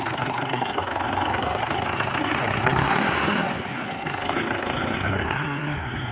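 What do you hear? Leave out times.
Mahindra Yuvo 415 DI tractor's four-cylinder diesel engine running, its note shifting up and down a little.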